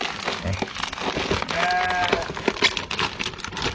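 Thin plastic bag crinkling and rustling as it is untied and pulled open by hand.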